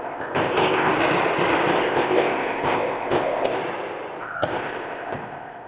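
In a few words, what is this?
paintball marker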